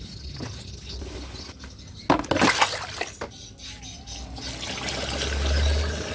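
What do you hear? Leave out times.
Handling clicks and knocks on an electric knapsack sprayer.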